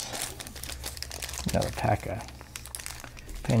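Irregular crinkling and rustling of trading-card pack wrappers as they are handled and opened.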